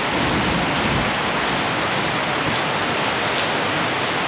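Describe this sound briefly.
Steady heavy rain falling on wet pavement and surfaces, an even hiss.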